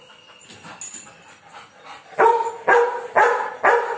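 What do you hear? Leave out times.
German Shepherd barking at birds: three loud barks in quick succession.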